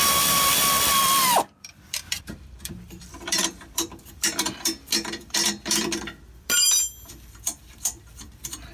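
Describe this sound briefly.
Tools at work taking apart a VW bus for a clutch swap: scattered metal clanks, knocks and clicks.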